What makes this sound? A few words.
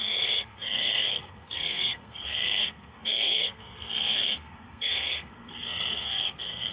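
barn owl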